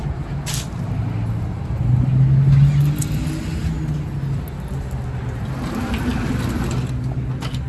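A motor vehicle's engine running close by, a steady low hum that is loudest about two to three seconds in, with a few light clicks over it.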